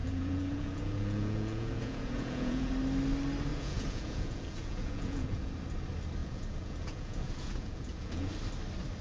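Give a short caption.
A 1966 DKW-Vemag Belcar's three-cylinder two-stroke engine running under way, heard from inside the cabin.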